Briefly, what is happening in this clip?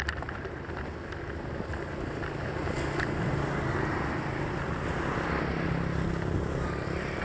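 Wind rushing over the microphone of a moving bicycle, with tyre noise and frequent sharp clicks and rattles as the bike rolls over the bridge walkway.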